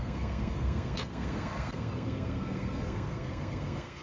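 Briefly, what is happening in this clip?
Steady low rumble of road traffic.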